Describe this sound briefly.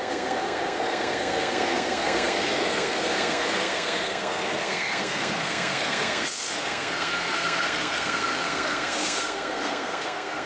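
Two Class 66 diesel-electric locomotives, each with a two-stroke V12 engine, running light engine through the station at speed.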